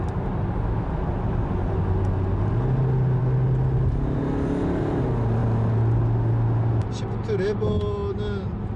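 Range Rover Evoque's 2.0-litre Ingenium turbodiesel heard from inside the cabin, revving higher as paddle-shift downshifts drop its nine-speed automatic from seventh to fourth gear and the car accelerates. Its pitch steps up about two and a half seconds in. A man's voice comes in near the end.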